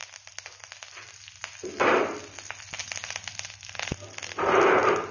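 Mustard seeds and curry leaves sizzling in hot oil in a kadhai for a tadka. Many small sharp crackling pops run throughout, with two louder hissing surges, one about one and a half seconds in and one near the end.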